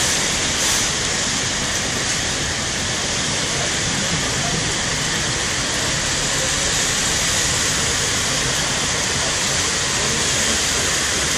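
Heavy rain pouring down steadily, splashing on a wet, paved street.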